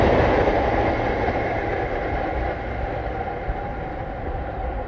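A train going past and moving away, its running sound dying away steadily.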